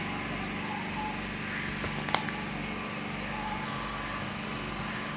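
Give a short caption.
Steady machine hum in the room.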